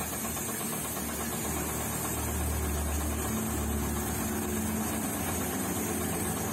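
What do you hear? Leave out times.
Zanussi front-loading washing machine in its wash cycle.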